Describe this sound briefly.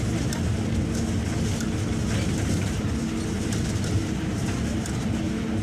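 Mercedes-Benz OF-1722M bus's OM-924 LA four-cylinder inline diesel engine (218 hp) running with a steady drone, with scattered clicks and rattles.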